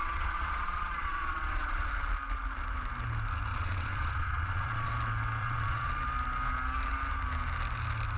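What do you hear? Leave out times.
Racing kart engine at race pace, its pitch climbing along the straights and dropping as it slows for corners, several times over. A steady low rumble of wind on the microphone runs underneath.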